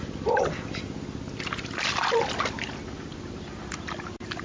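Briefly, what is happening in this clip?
Hands sloshing and splashing through shallow muddy water.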